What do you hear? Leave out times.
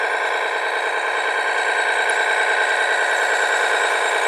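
Radio-controlled truck's simulated diesel engine sound from an onboard sound module.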